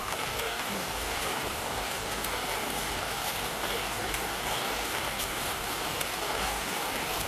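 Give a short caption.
Steady splashing and churning water from a group of triathletes swimming front crawl in open water.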